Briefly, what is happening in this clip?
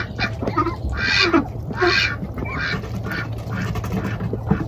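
Ducks dabbling and drinking at a plastic water tub: quick runs of wet, splashy bill-clicks in the water, mixed with some low quacking.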